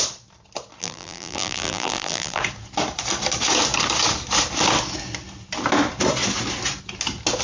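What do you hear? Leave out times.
Action-figure packaging being handled and opened: a cardboard window box and its clear plastic blister tray give a run of irregular crinkles, rustles and clicks.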